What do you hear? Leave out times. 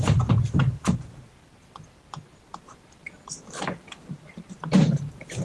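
Plastic trim panel and its push clips on a Tesla Model 3's frunk being pried and pulled loose by hand: a series of short plastic knocks and clicks at irregular intervals, about half a dozen, with a rubber seal being peeled away between them.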